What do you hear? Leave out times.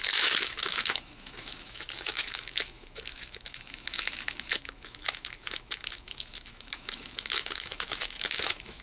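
Wrappers of 2020 Panini Donruss football card packs being torn open and crinkled.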